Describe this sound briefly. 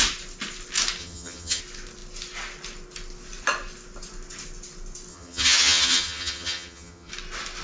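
Spatula scraping and knocking against the inside of a glass mixing bowl as thick cake batter is scraped out.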